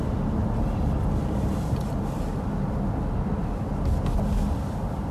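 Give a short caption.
Road and engine noise heard from inside a moving car: a steady low rumble.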